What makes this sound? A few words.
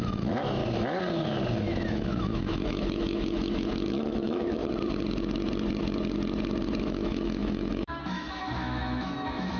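motorcycle engine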